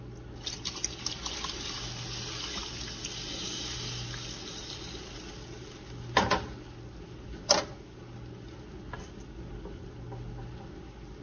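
Cooked peaches in thick syrup poured from a pot into a baking dish: a wet, sloshing pour lasting about six seconds. Two sharp knocks follow about a second apart.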